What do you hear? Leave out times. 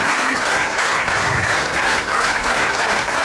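Audience applauding.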